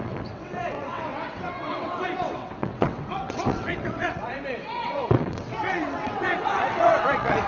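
Crowd and cornermen shouting over one another during an amateur MMA bout, with a few sharp thuds of strikes and bodies landing: the first, right at the start, as a kick lands, then others about three and five seconds in.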